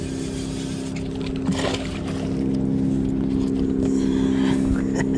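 Boat motor running steadily with a low, even hum that grows a little louder about halfway through. A brief knock comes just under two seconds in.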